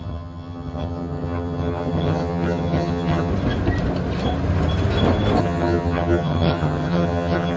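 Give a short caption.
Komatsu D375A crawler bulldozer's diesel engine running under load as the machine moves and turns.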